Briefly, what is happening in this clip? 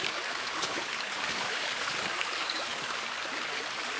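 Shallow stream running steadily over stones.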